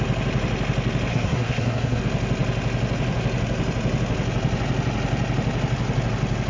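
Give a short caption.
Engine of a small tour boat running steadily while under way, a constant low hum that stays even throughout.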